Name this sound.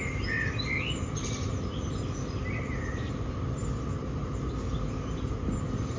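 bird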